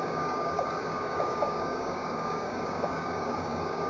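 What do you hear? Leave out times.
Cable lift running as it descends a rock shaft: a steady mechanical rumble with a constant high whine and a few faint ticks from its winch and cables.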